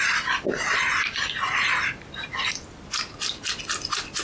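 A gloved hand swishing water in a plastic tub, mixing in baking soda, for about two and a half seconds. Then it lifts out, and water drips and flicks off the glove into the bath in a quick run of sharp splats, about five a second.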